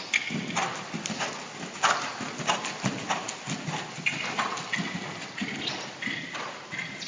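Horse's hooves on the soft sand footing of an indoor riding arena at a canter: muffled, rhythmic hoofbeats.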